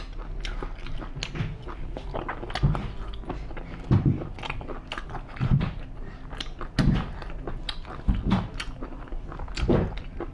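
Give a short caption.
Close-miked eating of stir-fried snails in their shells: chewing, lip smacks and many small wet mouth clicks.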